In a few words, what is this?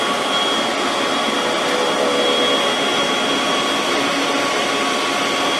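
machine noise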